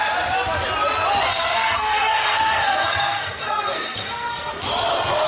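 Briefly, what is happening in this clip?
Basketball bouncing on a gym floor under continuous shouting from players and spectators, echoing in the hall.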